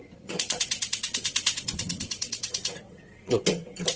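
Gas stove burner's spark igniter clicking rapidly and evenly as the burner is lit, in two runs with a short break and a knock about three and a half seconds in.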